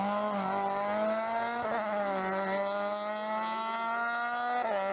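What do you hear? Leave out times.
Rally car accelerating hard away out of a bend.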